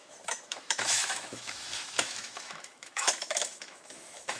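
Handling noise: irregular clicks, knocks and rustles as cable plugs are fitted into the back of a laptop's plastic case, with a short cluster of clicks about three seconds in.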